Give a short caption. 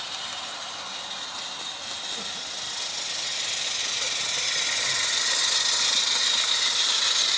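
Garden-railway model trains running along the track.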